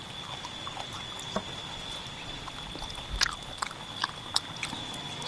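Close-up eating sounds from someone chewing and sucking on soft-boned chicken feet: irregular short wet smacks and clicks, with a sharper burst near the end.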